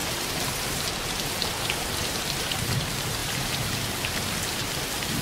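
Soft, steady rain background, an even hiss with a few faint scattered drop ticks.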